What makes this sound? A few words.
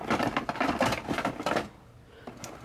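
packaging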